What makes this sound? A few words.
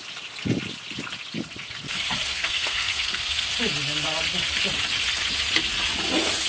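frying food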